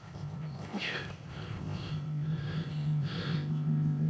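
A vehicle's engine hum growing steadily louder and rising slowly in pitch, as of a vehicle approaching, with a brief faint higher sound about a second in.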